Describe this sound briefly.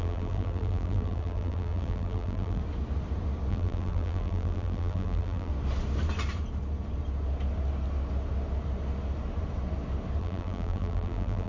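Scania OmniCity diesel bus heard from inside the passenger saloon: the engine and drivetrain run with a heavy low rumble while under way.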